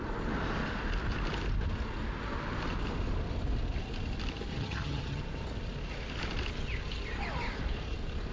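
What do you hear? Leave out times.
Street ambience.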